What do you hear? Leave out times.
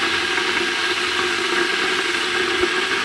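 Philips stainless-steel electric kettle heating water: a steady hiss from the heating element and water.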